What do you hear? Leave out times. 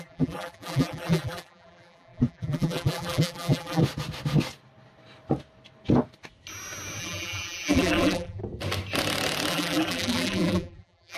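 A steel block rubbed back and forth on a sheet of abrasive paper, in rough strokes.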